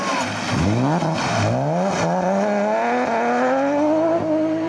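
BMW M3 E36 rally car's straight-six engine passing at speed. Its note dips sharply about a second in, then climbs in one long rising pull as the car accelerates away, with a brief break near the end.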